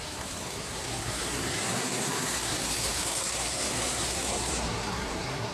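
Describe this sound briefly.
1961 Rolls-Royce Silver Cloud II's V8 engine and tyres as the car drives past on a wet road.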